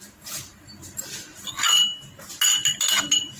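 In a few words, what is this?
glassware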